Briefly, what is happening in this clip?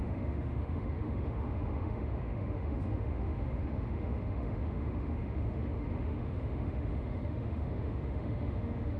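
Shinkansen train running, heard from inside the passenger cabin: a steady low rumble.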